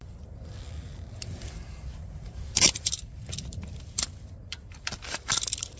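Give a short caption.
Hand tools and metal parts clinking and scraping against one another during motorcycle swing-arm removal, with many short irregular clinks over a steady low hum.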